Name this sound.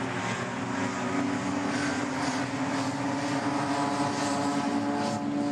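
race cars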